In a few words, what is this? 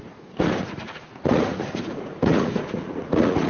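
fireworks cake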